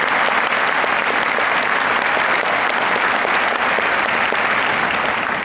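A large audience applauding, many hands clapping together in a dense, steady stream that begins to die down near the end.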